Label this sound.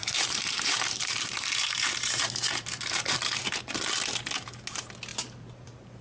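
foil wrapper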